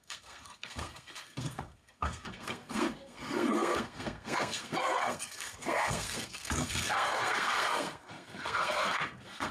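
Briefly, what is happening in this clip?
Wood being handled on a workbench, with scattered knocks.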